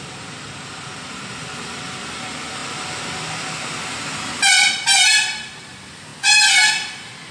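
A horn honks three times: two short honks close together, then a slightly longer one a second later.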